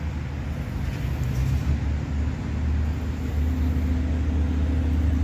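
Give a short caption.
Steady deep rumble of road traffic passing nearby.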